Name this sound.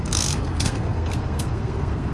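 ratchet wrench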